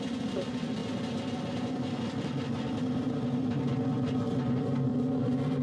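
Vega-C rocket's P120C solid-fuel first-stage motor at full thrust just after liftoff: a steady rumbling roar with crackle, growing slightly louder.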